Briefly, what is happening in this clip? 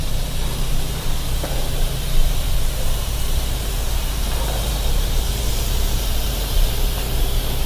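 Steady high hiss of open-air street ambience.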